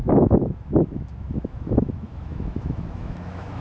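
Wind buffeting the camera microphone outdoors, with a few gusts in the first two seconds over a low steady rumble.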